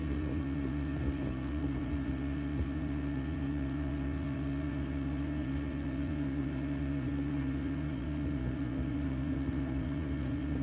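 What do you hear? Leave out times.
Motorboat engine running at a steady high speed while towing, its pitch holding constant, with wind buffeting the microphone.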